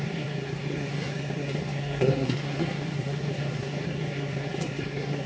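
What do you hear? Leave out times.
A steady low hum, with a few light clicks and taps of small screws and a screwdriver being worked on an aluminium heatsink.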